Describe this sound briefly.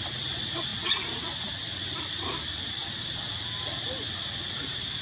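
Steady high drone of insects, with a few faint short squeaking calls from long-tailed macaques.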